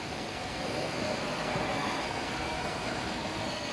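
Water jets from toy jet-ski water cannons spraying and splashing into a shallow pool, with children wading through the water: a steady wash of water noise.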